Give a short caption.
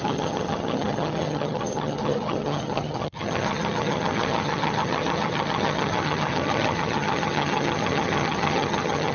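Passenger motorboat's engine running steadily and loud, with a fast, even chug.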